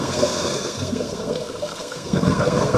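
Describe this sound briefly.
Scuba diver breathing through a regulator underwater.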